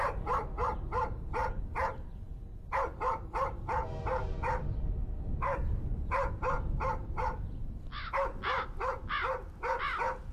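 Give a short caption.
Dog barking repeatedly, in runs of several quick barks with short pauses between them.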